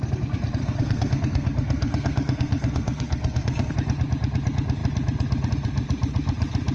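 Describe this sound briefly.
Lanz Bulldog tractor's single-cylinder two-stroke hot-bulb engine pulling a plough under load, firing in a fast, even beat of exhaust pops.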